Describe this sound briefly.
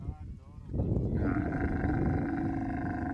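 Dromedary camel calling with its mouth open: the tail of one long call, a short rougher break.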